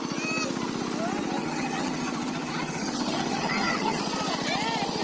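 A small engine running steadily with an even, rapid chug, with people's voices calling over it.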